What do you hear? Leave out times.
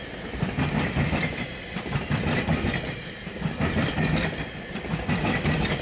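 GO Transit bilevel commuter coaches rolling past close by.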